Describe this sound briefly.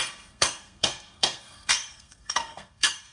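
Loose metal parts clinking as they are handled and set down on a concrete floor.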